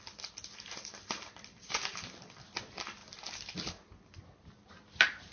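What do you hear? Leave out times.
Foil Pokémon booster-pack wrappers crinkling and rustling as they are handled and torn open, with cards being shuffled.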